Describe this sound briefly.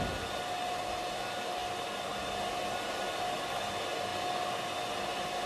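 Small electric hand mixer running steadily with a high whine as its beaters whip matcha, sugar and hot water into dalgona foam.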